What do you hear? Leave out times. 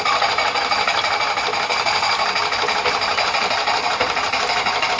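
Märklin 16051 compound twin-cylinder horizontal stationary steam engine running steadily on live steam.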